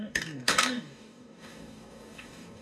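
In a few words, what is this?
cutlery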